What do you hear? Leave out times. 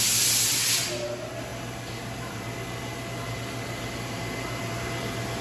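Wasino LG-7 CNC lathe running with its spindle at about 1,500 rpm, a steady machine hum.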